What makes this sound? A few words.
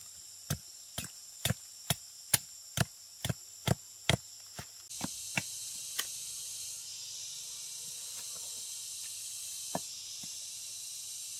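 chopping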